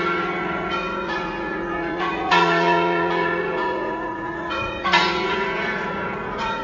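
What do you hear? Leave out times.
A five-bell church ring cast by De Poli in 1949, tuned to a slightly sharp E, rung by bell-ringers in a concerto.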